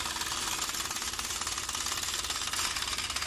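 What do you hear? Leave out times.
Mamod SW1 toy steam wagon's single oscillating-cylinder steam engine, fitted with a 13 mm big-bore piston and cylinder, running fast with a rapid, even exhaust beat and steam hiss as the half-track moves.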